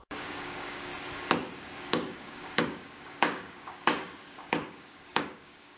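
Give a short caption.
Riflescope being struck against an iron stand in a shock-resistance test.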